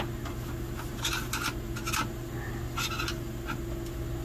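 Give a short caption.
Scattered light clicks and taps of hands handling a Ruger Mini-14's sling swivel and stock parts.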